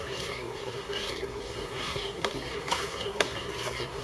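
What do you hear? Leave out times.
Metal spoon stirring and scraping around a stainless steel pot of chocolate milk and gelatin mixture as it heats toward the boil.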